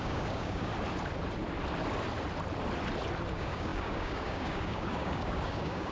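Inflatable boat running fast across open water: heavy wind buffeting on the microphone and water spraying off the hull, over the low drone of its 40 hp Yamaha outboard.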